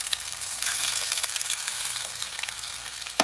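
Chicken leg quarters sizzling in the hot pan of an electric roaster oven, a steady crackling hiss. Near the end come a few sharp clicks as metal tongs take hold of the chicken.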